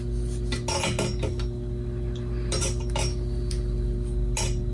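Light metal clicks and clinks as a hand hook tool squeezes a J-hook shut on a steel trap's chain. There is a cluster of sharp clicks about a second in, a few more around three seconds, and one near the end, over a steady low hum.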